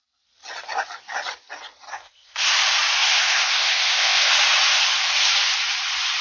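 Water poured into a hot iron kadai of onion-and-spice masala frying in mustard oil: a sudden loud, steady sizzling hiss that starts about two and a half seconds in and holds for about four seconds before fading. Before it come a few short scraping, sizzling strokes as the masala is stirred with a spatula.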